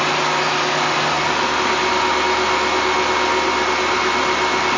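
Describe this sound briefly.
Hoover Legacy Supreme upright vacuum cleaner running steadily.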